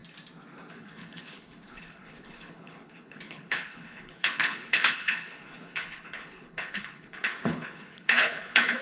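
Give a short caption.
Electrical tape being unrolled and wrapped around spliced wires.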